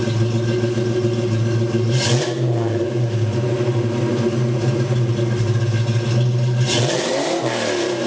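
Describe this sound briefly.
1995 Ford Mustang GT's 5.0-litre (302) V8 idling steadily through a Flowmaster exhaust.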